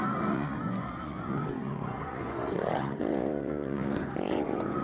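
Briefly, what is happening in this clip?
Motocross bike engines revving hard as riders race by and take a jump, the pitch climbing and dropping with each throttle blip and gear change.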